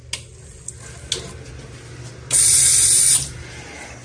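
Automatic sensor faucet running for just under a second, a loud hiss of water that cuts in and cuts off sharply, over a steady low room hum.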